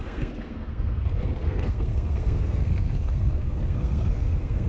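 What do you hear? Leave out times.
A mountain bike ridden fast down a dirt trail: steady wind buffeting on the camera's microphone, tyre noise on dirt, and frequent short knocks and rattles from the bike over bumps.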